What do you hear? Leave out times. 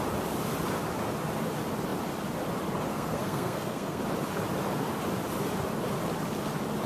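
Steady rush of wind buffeting the microphone over choppy water sloshing around a moving boat.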